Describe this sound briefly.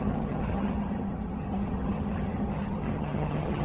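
City bus engine and road noise heard from inside the cab while driving: a steady low drone whose pitch steps up and down a few times as engine speed changes.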